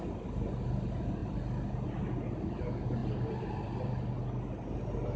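Trumpf Trumatic 500 CNC punch press running with a steady low hum, with no punching strokes heard.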